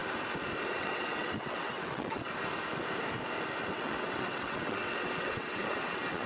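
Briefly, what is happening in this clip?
Riding noise from a Honda Cross Cub 110 motorcycle: a steady rush of wind and road noise with the faint hum of its small single-cylinder engine, its pitch drifting slowly with speed.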